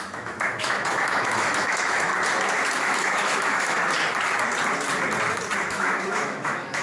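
Audience applauding: dense clapping that swells about a second in and tapers off near the end.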